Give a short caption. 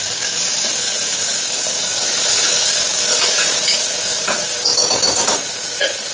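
Onion paste frying in hot oil with cumin and kasuri methi in an open pressure cooker on a gas stove.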